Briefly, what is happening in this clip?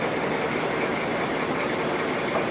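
Outrigger boat's engine running steadily under a broad rush of noise as the boat moves over the water.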